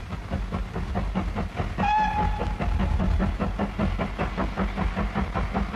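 Steam locomotive pulling a train out of a station, its exhaust beating quickly and evenly at about five chuffs a second. A short steam whistle blast sounds about two seconds in.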